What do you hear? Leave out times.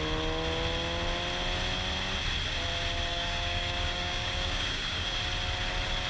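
Sportbike engine heard from the rider's seat while cruising, its pitch rising and falling with the throttle.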